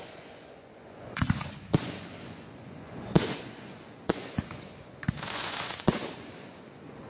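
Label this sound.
fireworks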